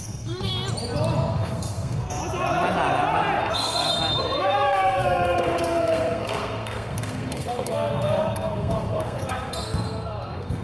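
A basketball bouncing on a hardwood gym court, with short knocks throughout, while players shout, loudest in the middle. The sound rings in a large echoing sports hall.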